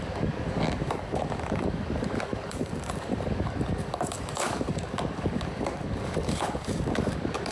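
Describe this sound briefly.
A cardboard retail box being torn open and its plastic insert handled: irregular crinkles, rips and knocks over a steady low background hum.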